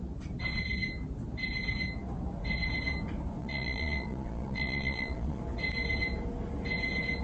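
Alarm beeping about once a second, short identical beeps repeated: a wake-up alarm going off. A low steady hum lies underneath.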